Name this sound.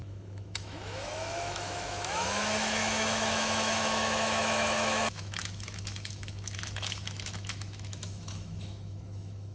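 hair dryer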